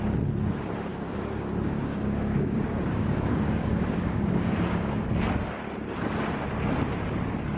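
Small outboard motor on an inflatable dinghy running steadily under way, a low even drone, with wind buffeting the microphone.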